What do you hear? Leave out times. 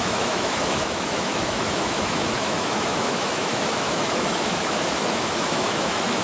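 Mountain valley stream rushing over rocks in a steady, dense wash of water noise.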